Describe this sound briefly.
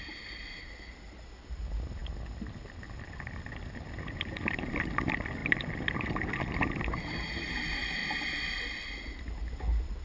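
Scuba diver breathing through a regulator.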